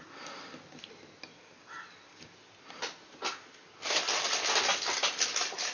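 Small hobby tools, tweezers and a scriber, handled on a cutting mat: a few scattered light clicks and taps, then from about four seconds a dense run of scratching and clicking, louder than before.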